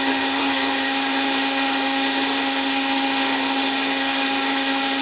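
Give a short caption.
Willsense personal blender motor running steadily at one even pitch, churning a thick green smoothie filled to the brim.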